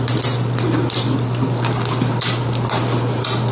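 Small sharp clicks and cracks, about eight of them at irregular intervals, from cooked blue crab shell being picked apart by hand while eating. A faint steady low hum runs underneath.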